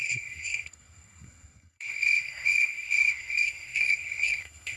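Cricket chirping: a high, pulsing trill of about three chirps a second. It breaks off about a second in, resumes a second later, and stops shortly before the end.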